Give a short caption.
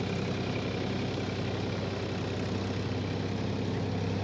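A heavy engine running steadily at constant speed: a low, even hum with a fixed pitch that does not change throughout.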